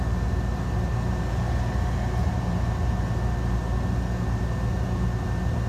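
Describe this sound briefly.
Shibayama Railway 3500-series electric train running, heard from inside the car.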